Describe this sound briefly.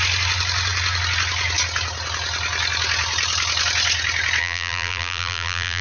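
Scout walk-behind tractor's engine running steadily under load as it pulls a plough through the soil. It grows slowly fainter as the tractor moves away.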